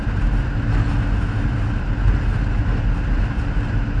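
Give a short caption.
A car driving at a steady pace: a continuous mix of engine, tyre and wind noise.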